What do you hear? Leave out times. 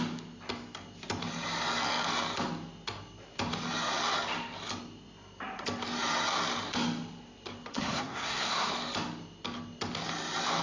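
Steel kitchen knife blade drawn again and again through the slots of a Zircon three-stage pull-through knife sharpener.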